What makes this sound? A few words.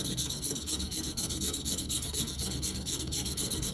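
marker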